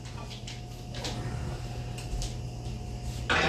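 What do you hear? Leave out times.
Kitchenware clanking.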